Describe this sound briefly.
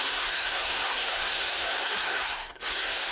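Battery-powered long-reach hedge trimmer running as its cutter bar trims a conifer hedge.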